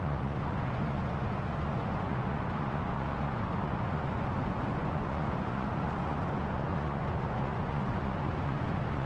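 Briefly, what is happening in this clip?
Ultralight aircraft engine and propeller running steadily in flight, mixed with wind rushing over the wing-mounted camera.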